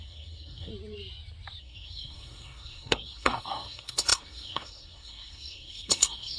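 Birds chirping steadily in the background, broken by a few sharp clicks or knocks, the loudest sounds, coming in quick pairs around the middle and near the end.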